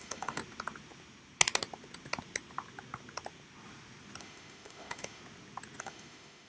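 Typing on a computer keyboard: irregular key clicks, with a louder quick run of keystrokes just under one and a half seconds in.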